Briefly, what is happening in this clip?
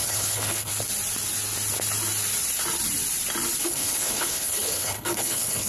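Grated carrot, sprouted moong and peas sautéing in a nonstick pan with a soft, steady sizzle, while a spatula stirs and scrapes through them.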